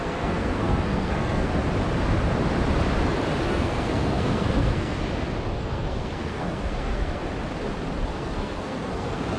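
Ocean surf washing and breaking against a rocky lava shoreline, a steady rushing wash, with wind buffeting the microphone.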